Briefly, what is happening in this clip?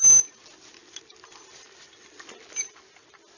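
Metal tines of a long-handled garden cultivator scratching and crackling through loose soil. Several sharp metallic clinks ring briefly.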